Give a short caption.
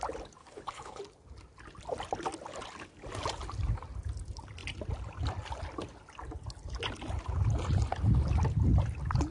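Kayak being paddled: water splashing and dripping off the paddle at irregular strokes.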